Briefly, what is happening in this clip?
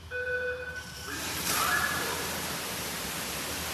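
D&S IQ Express automatic car wash starting its spray.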